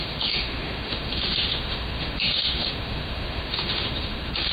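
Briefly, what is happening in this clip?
Computer keyboard being typed on: faint key clicks in short, irregular bursts with brief pauses between them.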